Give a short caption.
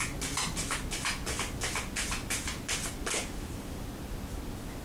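Tarot cards being shuffled by hand.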